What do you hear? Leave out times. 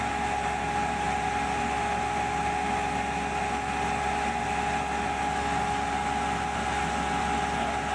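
Running foundry machinery: a steady drone with a constant high-pitched whine over a deep hum.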